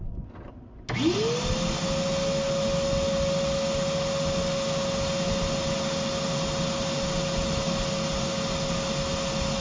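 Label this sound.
vacuum cleaner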